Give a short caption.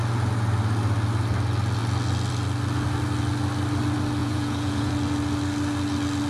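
Caterpillar motor grader's diesel engine running steadily while the blade grades dirt.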